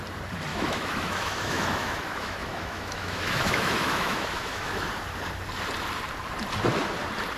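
Wind buffeting the microphone over small waves lapping in shallow surf, swelling and easing, with one short louder buffet about six and a half seconds in.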